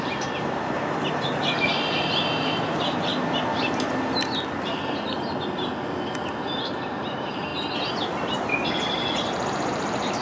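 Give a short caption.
Small birds chirping and calling, short repeated calls scattered throughout, over a steady hiss of rain.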